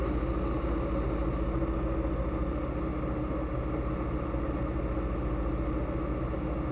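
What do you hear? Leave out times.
Let Z-37A Čmelák agricultural plane's Walter M-462 nine-cylinder radial engine and propeller running steadily in flight, heard from inside the cockpit.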